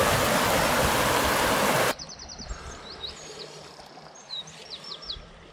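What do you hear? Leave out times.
Shallow river rushing steadily over a stony riffle.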